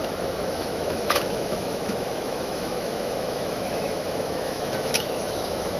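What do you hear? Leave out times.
Canal boat's engine running steadily as the boat moves ahead slowly, with a few sharp clicks.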